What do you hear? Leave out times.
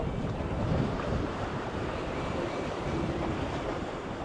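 Sea surf washing against jetty rocks, a steady rushing wash, with wind buffeting the microphone in low rumbles.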